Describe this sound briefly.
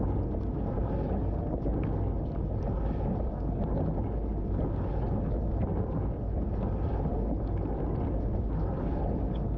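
Dishwasher wash cycle heard from inside the tub: water spraying and sloshing against the dishes, racks and camera, over a steady low hum, with a few light ticks of drops and spray hitting close by.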